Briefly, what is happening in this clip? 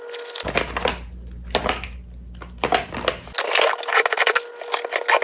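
Packaging being handled and opened.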